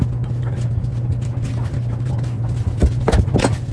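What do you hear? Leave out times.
Chef's knife cutting beet leaves from their stems: scattered sharp taps and knocks of the blade on the countertop, some in quick clusters, with the leaves rustling as they are handled, over a steady low hum.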